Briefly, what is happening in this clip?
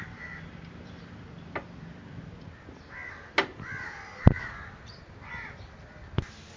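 Crows cawing over and over.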